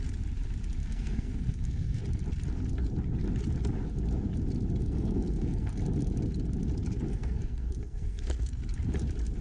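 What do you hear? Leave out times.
Mountain bike rolling along a dirt singletrack, heard from a handlebar-mounted camera: a steady low rush of wind and tyre noise, with frequent small clicks and rattles from the bike over the bumps.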